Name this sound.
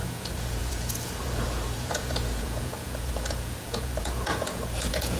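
RC car parts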